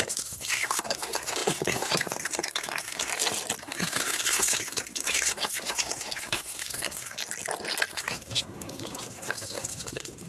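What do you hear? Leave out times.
Close-miked wet chewing, sucking and smacking while eating spicy marinated raw crab.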